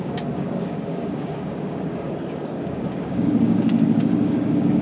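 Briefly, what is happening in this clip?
Scania K113 coach's 11-litre straight-six diesel heard from inside the passenger cabin while driving.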